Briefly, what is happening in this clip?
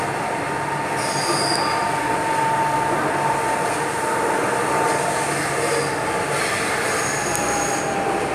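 Chennai Metro train running at speed, heard from inside the passenger car.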